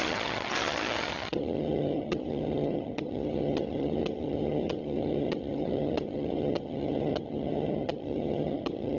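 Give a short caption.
AK-47 rifle fire into an armored SUV's windshield.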